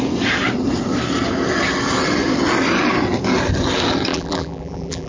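Red release liner being peeled off 3M double-sided tape from behind a stainless steel bumper guard: a continuous peeling noise for about three and a half seconds, then a few light clicks.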